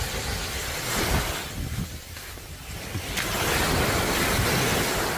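Sea waves washing onto a beach, the surf swelling louder about three seconds in, with wind buffeting the microphone and one sharp click about halfway.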